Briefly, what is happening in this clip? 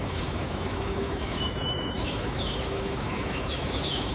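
Forest ambience: a steady high-pitched insect drone, with birds calling over it in repeated short notes that slide downward, and a low note repeating steadily underneath.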